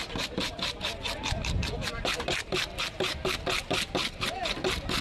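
A fish being scaled by hand: quick, regular scraping strokes of a blade against the skin and scales, about five or six a second.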